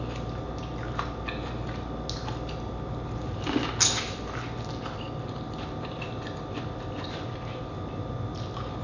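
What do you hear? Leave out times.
Close-up mouth sounds of eating a deshelled seafood boil with corn.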